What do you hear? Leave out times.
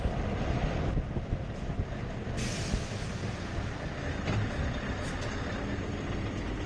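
Scania semi-truck driving, heard close to a wheel.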